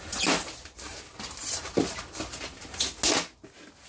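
Cardboard box and its paper packing being handled: a handful of short, sharp rustles and crinkles, the loudest about half a second in and again near the end.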